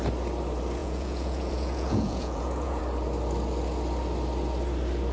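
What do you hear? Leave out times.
Steady low drone of the fishing trawler's diesel engine, with seawater pouring and splashing from the deck washdown hose.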